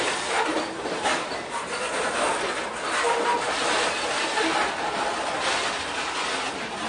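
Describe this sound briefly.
Freight train of covered hopper cars rolling past close by: a steady rumble of steel wheels on rail, with irregular clacks as the cars' wheels cross the rail joints.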